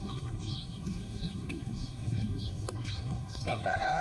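Rabbits chewing watermelon, faint wet crunching and ticks over a low outdoor rumble. A sharp click comes about three seconds in, and a bird gives a short call near the end.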